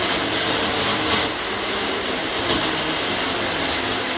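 Countertop blender running steadily, blending a pink fruit drink.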